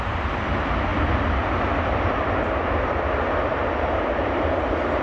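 Airbus A330 airliner's jet engines making a steady rumble as the plane rolls out along the runway after landing.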